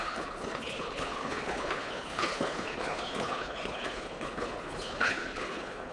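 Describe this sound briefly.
Pickleball rally: paddles hitting the plastic ball in an irregular run of sharp knocks, with a few short squeaks and a low murmur of voices underneath.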